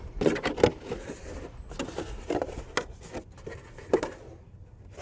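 Potting soil being scooped with a trowel from a plastic bucket into a plastic milk jug: a run of short scrapes, soil pattering and knocks and crinkles of the thin plastic jug, easing off near the end.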